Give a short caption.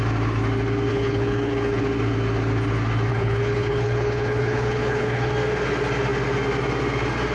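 MTZ-892 Belarus tractor's four-cylinder diesel engine running steadily as the tractor drives, heard from inside the cab, its pitch shifting slightly now and then.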